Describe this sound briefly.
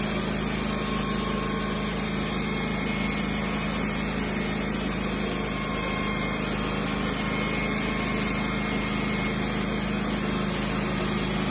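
Wood-Mizer LT15 Wide bandsaw mill running steadily, its engine under load as the power-fed band blade saws lengthwise through a white oak log in one continuous pass.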